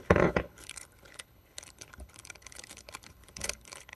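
Sticky, gooey yellow plastic wrapping crackling and crinkling as it is handled and pulled apart by hand, with a louder rustle about half a second in.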